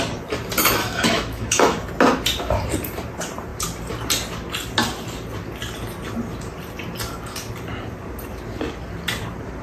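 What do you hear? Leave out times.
Chopsticks and spoons clicking and tapping against ceramic bowls and a metal pan while two people eat, in irregular light clicks.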